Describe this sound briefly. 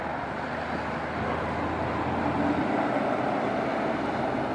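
Road traffic with heavy trucks: a steady rush of tyres and engines.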